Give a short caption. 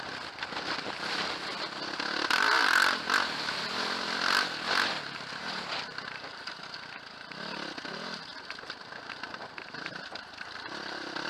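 Quad bike (ATV) engine running steadily as it is ridden over a rough, bumpy dirt track.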